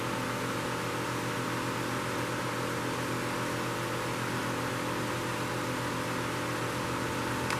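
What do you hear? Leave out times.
Steady running of an electric shop fan, an even whooshing noise with a low hum. Late on, a quick run of small sharp clicks.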